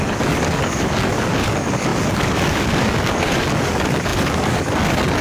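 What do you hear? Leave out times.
Loud, steady wind rush buffeting the microphone held out of a fast-moving passenger train's window, mixed with the train's running noise on the track.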